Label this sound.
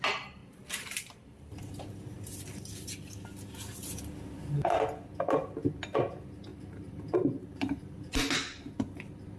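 food container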